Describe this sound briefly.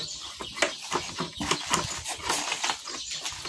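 Screwdriver working screws out of a scooter's plastic handlebar cover: many small irregular clicks and scrapes of metal tool on screw and plastic.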